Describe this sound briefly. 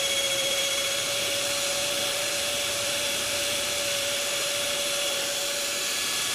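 Electric drill turning a homemade line-boring bar with its cutter taking a light pass through steel. After a short near-silence.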